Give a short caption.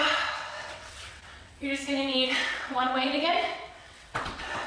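A woman speaking in short phrases with breathy gasps between them, winded from a set of jumping jacks.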